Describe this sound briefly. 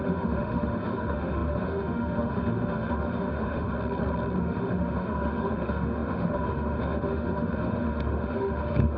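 Steady wind and road drone on a bicycle-mounted action camera riding at about 20 mph, a constant rushing hum with no change in pitch.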